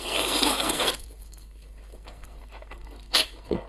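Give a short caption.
Close-miked mouth sounds of eating noodles: wet chewing and smacking clicks throughout.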